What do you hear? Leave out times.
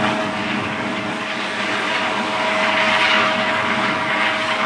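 Combine harvester running steadily while harvesting corn, with a constant whine over the machine noise.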